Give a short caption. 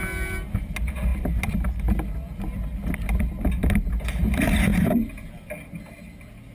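Steady low rumble of wind buffeting an outdoor camera microphone over open water.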